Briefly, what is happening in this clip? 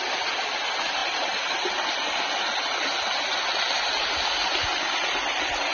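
Shallow stream running over rocks.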